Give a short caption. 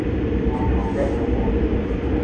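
Seoul Metro Line 9 subway train running, heard from inside its rear trailer car, which has no traction motors: a steady rumble of the wheels on the rails with a steady hum, growing gradually louder.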